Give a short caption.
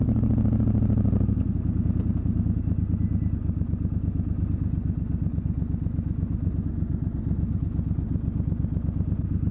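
Triumph Scrambler 1200 XC's 1200 cc parallel-twin engine running under way on the road.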